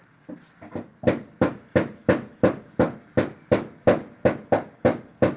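Handheld butane torch lighter's trigger clicked over and over, a sharp click about three times a second. It starts softly about half a second in, then runs at an even pace and stops shortly before the end.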